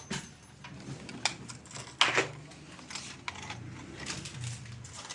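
Handling noise: scattered clicks and plastic rustling as small accessories in plastic wrap and a metal compact mirror are handled, the loudest click about two seconds in.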